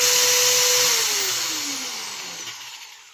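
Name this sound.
electric drill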